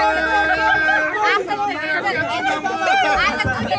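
Several people talking and calling out over one another. One voice holds a long, drawn-out note for about the first second.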